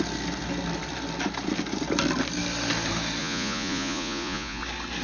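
Electric centrifugal juicer running with a steady motor hum, grinding carrots pushed down the feed chute by the plunger. The grinding is rougher in the first few seconds, then evens out as the motor keeps spinning.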